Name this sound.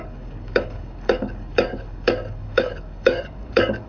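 knife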